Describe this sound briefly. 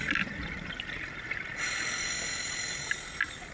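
Scuba diver breathing through a regulator underwater.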